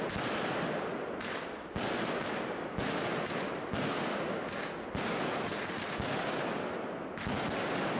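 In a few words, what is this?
firework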